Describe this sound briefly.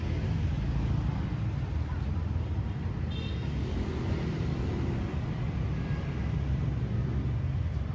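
Steady city street traffic noise, dense and continuous, heaviest in a low rumble.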